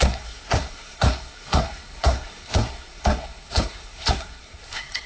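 Small bundle broom (ewedu broom) beating soaked jute leaves in a pot: nine strikes, about two a second, each a sharp knock with a thump. They stop about four seconds in, leaving only faint light taps, as the leaves are mashed smooth for ewedu.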